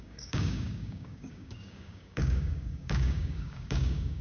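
A basketball being dribbled, each bounce echoing: one bounce about half a second in, then a steady bounce roughly every 0.8 s from about two and a half seconds in.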